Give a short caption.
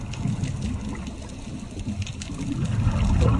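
Muffled underwater sound as picked up by a camera in a waterproof housing.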